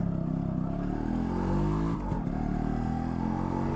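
Yamaha RX100's 98 cc two-stroke single-cylinder engine pulling away under acceleration, its pitch rising. The pitch drops briefly about two seconds in at a gear change, then climbs again.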